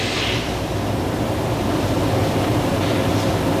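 Steady background hiss with a low, steady hum underneath, fairly loud, filling a pause in the spoken prayer.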